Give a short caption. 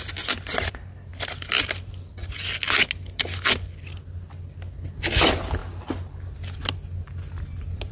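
A toddy tapper's hooked knife cutting and shaving the fibrous crown of a palmyra palm: repeated, irregular scraping and tearing strokes.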